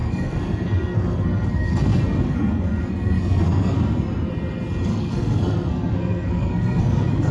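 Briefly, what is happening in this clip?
Double-stack intermodal freight cars rolling past a grade crossing.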